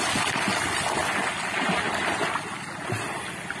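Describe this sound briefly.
Freestyle (front crawl) swimming in shallow water.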